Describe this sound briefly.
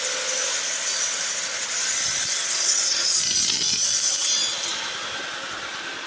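Homemade saw driven by a scooter engine, running steadily with a high ringing whine from the blade.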